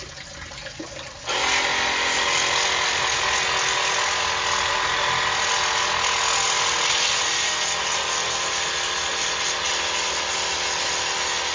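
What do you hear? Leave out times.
Cordless pressure washer running and spraying water onto metal grill plates in a sink, in long bursts with short pauses between.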